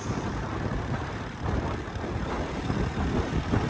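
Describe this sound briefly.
Wind rushing over the microphone, mixed with a vehicle's running and tyre noise, while travelling along a paved road.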